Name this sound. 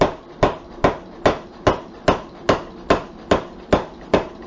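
power hammer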